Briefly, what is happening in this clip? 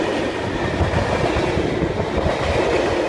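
Freight train of loaded timber wagons rolling past, a steady loud rumble of steel wheels on rail.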